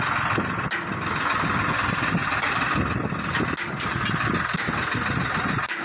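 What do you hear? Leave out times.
Tractor engine running steadily to power a crash-barrier post-driving machine, with a few scattered metal knocks.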